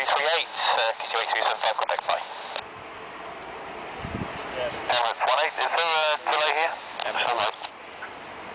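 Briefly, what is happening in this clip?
Air traffic control radio chatter from a handheld airband scanner's speaker: tinny, thin voices in long stretches of transmission.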